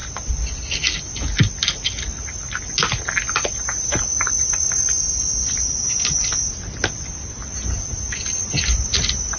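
A cat eating wet food from a wooden dish: faint, irregular small clicks and smacks of chewing and licking, over a steady high hiss.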